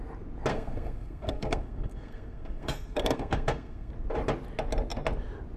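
Socket ratchet clicking in short bursts, a cluster of clicks about every second, as it tightens the screw of a nut splitter to drive its chisel into a loose steel nut.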